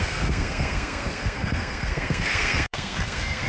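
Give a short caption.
Legs splashing through shallow sea water as a person wades out, with wind buffeting the microphone and waves.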